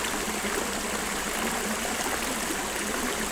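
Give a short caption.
Clear stream's running water, a steady rush that does not change.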